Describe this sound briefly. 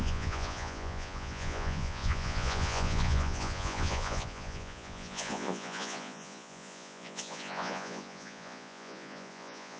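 Kayak running through shallow riffles on a small river: water rushing and splashing around the hull.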